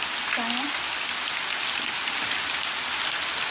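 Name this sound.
hiss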